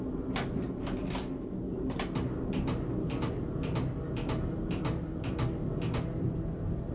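Wheels of a Berlin S-Bahn class 476 electric train knocking over rail joints, heard inside the driver's cab. The knocks come mostly in quick pairs over a steady low running hum and stop about six seconds in.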